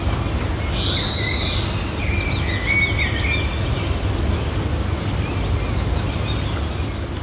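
Forest ambience: a steady low rumble with a few bird calls, one a quick warbling trill, about one to three seconds in. It fades out at the end.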